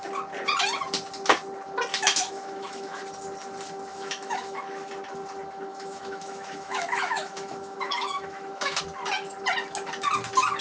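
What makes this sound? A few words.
pet animal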